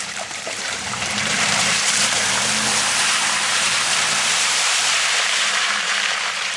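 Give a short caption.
Chevy Silverado pickup engine revving up and down in several pulls as the truck drives through mud.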